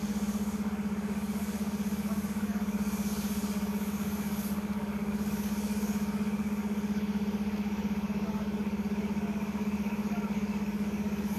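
An engine running steadily at constant speed, a strong low hum with a fast even pulse that does not change.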